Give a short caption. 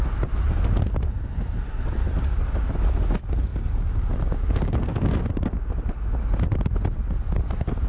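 Wind buffeting the microphone: a steady, loud, low rumbling rush that rises and falls in gusts.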